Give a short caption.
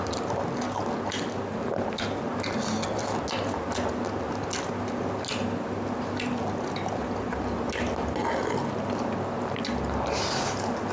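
Close-up eating sounds: chewing and biting on Korean fried chicken, with frequent sharp wet mouth clicks and smacks.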